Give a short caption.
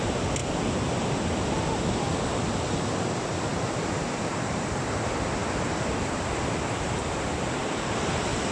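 Steady rush of ocean surf, mixed with wind blowing on the microphone.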